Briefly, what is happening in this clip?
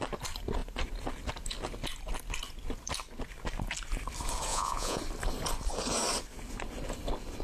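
Close-up chewing and biting of meat-filled shaomai dumplings dipped in chili-oil sauce: mouth eating sounds with many quick clicks throughout.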